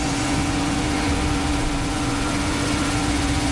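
Steady background hum and hiss with one constant low tone, like a fan running.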